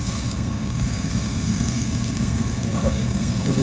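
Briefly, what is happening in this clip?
Beef intestine (tecchan) sizzling on a mesh grill over charcoal, over a low steady hum.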